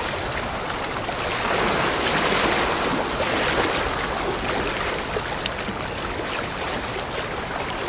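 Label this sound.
stream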